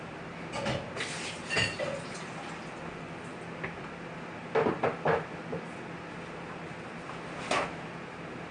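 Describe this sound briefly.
Arena ambience.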